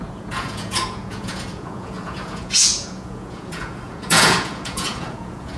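African grey parrot climbing down the outside of a wire cage, its beak and claws scraping and rattling the metal bars in a few short scrapes, two of them louder: a sharp one just under three seconds in and a longer one about four and a half seconds in.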